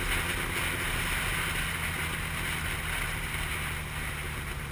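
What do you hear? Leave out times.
Sport motorcycle engine under way, with wind noise on the helmet microphone.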